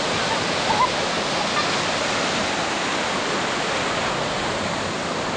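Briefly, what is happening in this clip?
Sea surf breaking and washing up a sandy beach, a steady wash, with faint voices of a crowd of beachgoers.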